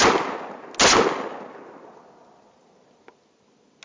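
Panzer BP-12 Gen2 gas-operated semi-automatic 12-gauge shotgun firing 2¾-inch 00 buckshot: two shots about a second apart, then a third after a pause of about three seconds, each ringing off in a decaying echo. The gun is cycling every round cleanly, with no failure to feed or eject.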